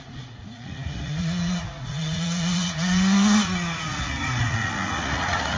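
2022 KTM 150 SX two-stroke dirt bike being ridden hard and coming closer. The engine pitch climbs and drops back several times as it revs through the gears, loudest about halfway through.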